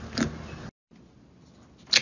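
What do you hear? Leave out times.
Soft slime squeezed, pressed and poked by hand, giving a run of loud crackling squishes and many sharp pops.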